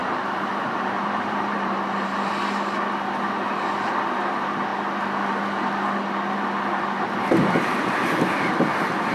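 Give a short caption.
E233-series electric train motor car running at speed, with rolling noise and a steady hum.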